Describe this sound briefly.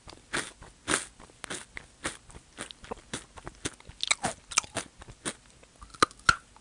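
Square potato and sweet potato chips crunched and chewed right against a close microphone: a continuous run of crisp crunches, with three louder spells of crunching.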